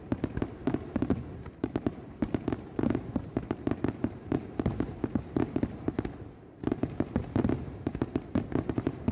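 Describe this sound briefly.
Fireworks display: aerial shells launching and bursting in rapid, near-continuous volleys of bangs.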